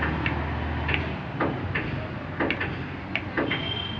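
About a dozen short, sharp clicks at uneven intervals over a low hum, which stops about one and a half seconds in.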